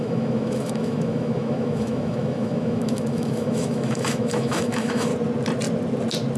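Slime packed with tiny foam beads being stretched and squished by hand, crackling, with a quick run of sharp pops and clicks in the second half. A steady low hum runs underneath.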